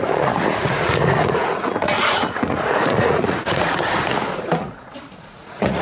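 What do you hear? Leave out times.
Skateboard wheels rolling and rumbling on a backyard vert ramp, surging and easing as the board rides up and down the transitions.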